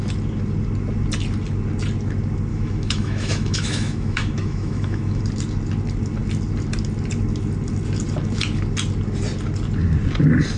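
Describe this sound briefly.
Someone eating close to the microphone: scattered small clicks and crunches of chewing over a steady low hum.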